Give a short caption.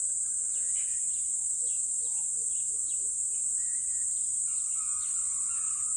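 Steady high-pitched drone of insects, with faint bird calls over it.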